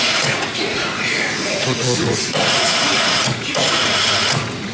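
Soda fountain pouring cola into a foam cup in a few separate spurts, the stream hissing and the cola fizzing, over background voices.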